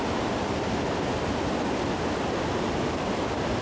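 Shallow creek water rushing steadily over rocks in a riffle.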